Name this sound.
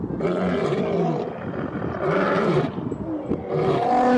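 lion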